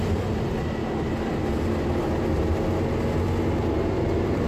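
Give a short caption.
DAF DB250LF double-decker bus's diesel engine and drivetrain running while under way, heard inside the lower-deck cabin over steady road noise. Whines rise and fall in pitch as the bus speeds up and slows, with a few brief rattles.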